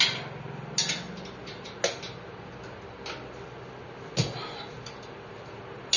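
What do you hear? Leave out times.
Spanners clinking and knocking against the cast-iron treadle sewing machine stand as its nuts and bolts are tightened.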